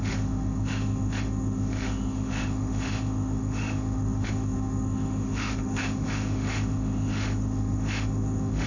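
Insects chirping in short pulses about twice a second over a steady high buzz and a steady low hum; a rushing noise comes up near the end.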